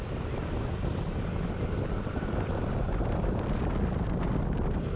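Wind buffeting the microphone over the steady rumble of a vehicle driving along a road.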